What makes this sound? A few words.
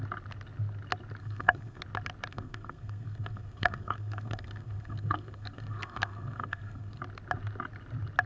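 ticking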